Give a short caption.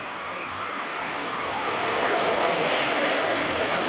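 SBB Re 4/4 electric locomotive hauling a freight train towards and past the listener, the rail and running noise growing steadily louder.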